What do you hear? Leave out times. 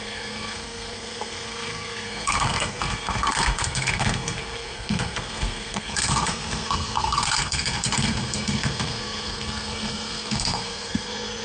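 K'nex ball machine running: a steady motor hum, with bursts of rapid clicking and clattering as plastic balls run along the tracks and lifts.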